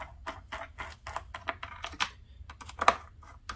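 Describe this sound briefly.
Small precision screwdriver driving screws into a power supply's case as it is reassembled.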